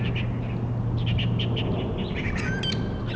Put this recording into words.
Outside prison, Bird calls, Aircraft flying through, Traffic Sound, Zoom H4n + Rode NT4